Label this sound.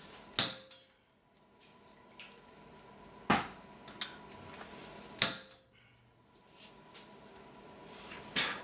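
hammer and chisel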